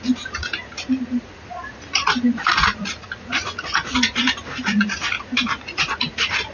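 Typing on a computer keyboard: an irregular, rapid run of key clicks starting about two seconds in.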